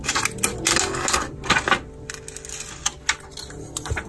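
Close-up handling sounds of a pair of scissors and a small piece of cut material in the hands: a string of irregular crisp clicks and short rustles, busiest in the first two seconds and again just before the end.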